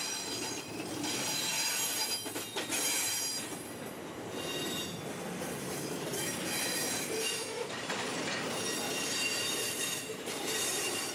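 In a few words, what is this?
freight train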